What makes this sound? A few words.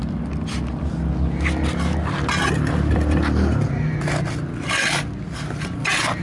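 concrete mix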